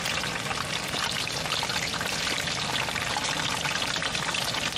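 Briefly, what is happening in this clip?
Cooking oil poured into a frying pan over a gas-canister stove.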